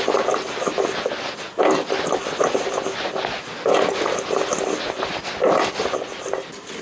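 Cut potato sticks being tossed in a stainless steel mixing bowl to coat them evenly with frying powder. Each toss lands with a sharp, slightly ringing knock, four times about two seconds apart, with a dry rustling in between.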